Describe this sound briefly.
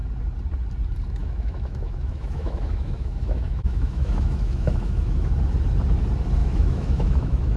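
Jeep Gladiator driving on a dirt and gravel road: a steady low rumble of engine and tyres, with a few faint knocks and clicks.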